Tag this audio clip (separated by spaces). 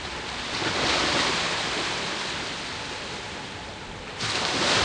Waves Beach Field-Recording Sea